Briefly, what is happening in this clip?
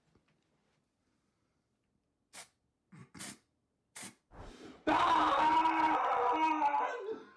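A man screaming in shock, very loud.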